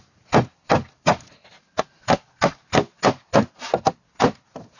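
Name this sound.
tool strikes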